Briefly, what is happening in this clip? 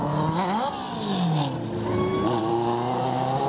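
Winged lightning sprint cars racing on a dirt oval, their engines running hard. One car passes.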